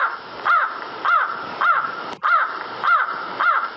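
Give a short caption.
A sequence of recorded bird calls.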